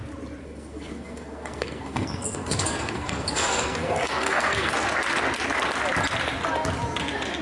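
A basketball bounces on a hardwood gym floor at the free-throw line. From about two seconds in, spectators' voices rise in shouts and cheers in the echoing gym as the shot goes up and players fight for the rebound.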